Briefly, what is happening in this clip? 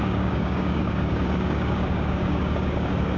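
Volvo BM ST257 combine harvester running steadily while threshing barley: an even engine drone mixed with the noise of its threshing works.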